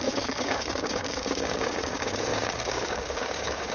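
Dry cat food pouring from a paper sack into a plastic tub: a continuous rattle of kibble hitting plastic, starting suddenly.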